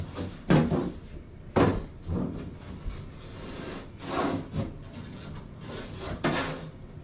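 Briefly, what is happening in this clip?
Large wooden boards being handled and fitted together: irregular knocks of wood on wood, with scraping and sliding as pieces are pushed into place.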